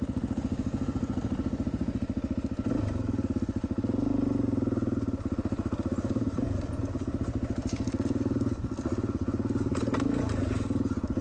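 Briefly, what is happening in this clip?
Dirt bike engine heard from on board while riding, running steadily and surging louder several times as the throttle is opened and eased off.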